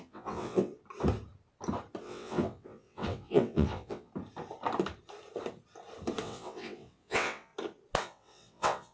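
Footfalls and scuffs of a child dancing on a room floor, with clothing rustle: an irregular run of soft thumps and a few sharp clicks near the end.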